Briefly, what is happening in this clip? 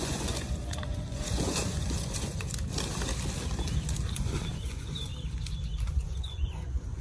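Dry branches and sticks being gathered and stacked by hand: scattered clacks of wood on wood and rustling of twigs and grass.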